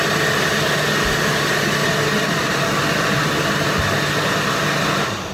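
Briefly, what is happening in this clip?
Countertop blender running steadily at high speed, blending a smoothie.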